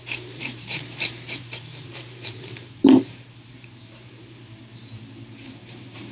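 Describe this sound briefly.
Scissors snipping through the curly hair at the front of a lace front wig.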